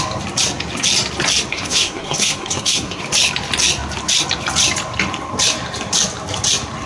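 Hand trigger spray bottle misting water, about fifteen quick squirts at roughly two a second, stopping near the end.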